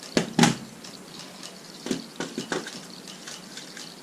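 Hard plastic toy blasters being handled and set down on a table: two sharp clacks about half a second in, then a run of lighter clicks and taps around two to three seconds in.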